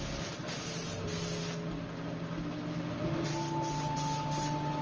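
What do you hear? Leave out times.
Gravity-feed spray gun hissing steadily as compressed air atomises candy red paint onto a motorcycle fuel tank, the spray cutting off briefly several times as the trigger is let go between passes.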